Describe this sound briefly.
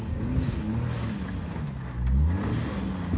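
Can-Am Maverick X3 side-by-side's turbocharged three-cylinder engine revving up and down over and over as the machine crawls up a rock ledge, the throttle worked in short pulses.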